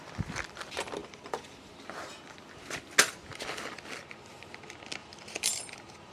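Irregular metallic clicks and clinks of motorbike wheel spokes being handled during spoke work, with one sharper clink about two and a half seconds in.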